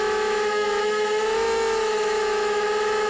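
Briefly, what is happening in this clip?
QAV250 quadcopter's four brushless motors and propellers whining steadily in flight, the pitch wavering and briefly splitting into two close tones as the motors change speed with the throttle and steering.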